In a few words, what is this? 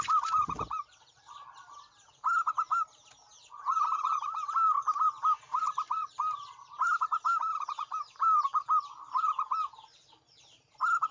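zebra dove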